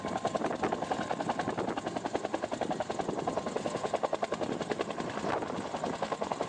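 Bell UH-1 'Huey' helicopter's two-bladed main rotor beating in a rapid, steady whop-whop of about ten blade beats a second.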